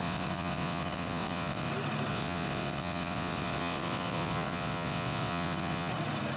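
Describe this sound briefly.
Schlüter Super Trac 2200 tractor's diesel engine running steadily at a low, even pitch.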